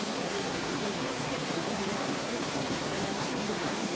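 Steady, even background hiss with no other sound.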